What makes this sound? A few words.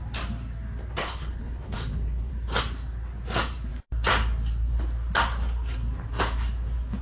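knocks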